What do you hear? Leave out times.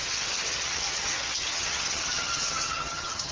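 Heavy rain pouring down, a dense, even hiss of drops pattering on surfaces.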